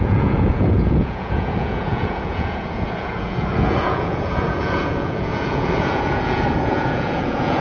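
Twin-engine jet airliner passing low overhead on approach with its gear down, a steady loud engine roar with a whine whose pitch slowly falls from about four seconds in.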